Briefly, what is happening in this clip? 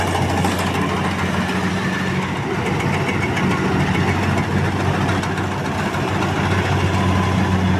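Kubota DC-70 Plus rice combine harvester running as it cuts rice, its diesel engine and machinery giving a steady hum.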